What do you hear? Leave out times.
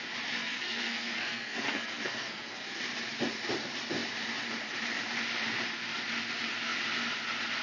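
Running noise of a passenger train at high speed heard at the coupling with a VR Sr2 electric locomotive: a steady rush of wheels on rail over a low hum.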